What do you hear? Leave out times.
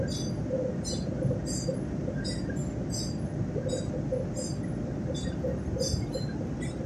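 Flour-mill roller mills running.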